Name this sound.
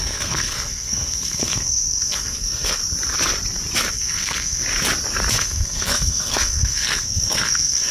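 footsteps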